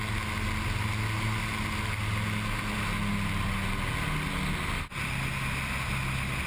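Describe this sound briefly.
Aircam amphibian's twin engines running steadily at high power.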